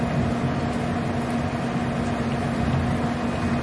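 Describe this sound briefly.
A steady hum with a constant low tone.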